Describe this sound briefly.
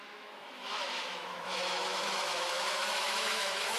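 Race car engine at full throttle on a hill climb, revving up through the gears and dropping back between bends, its pitch climbing and falling with each shift.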